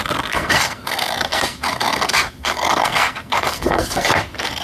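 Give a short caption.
Scissors cutting a circle out of a sheet of black paper: a long, irregular run of short snips, with the paper rustling as the sheet is turned.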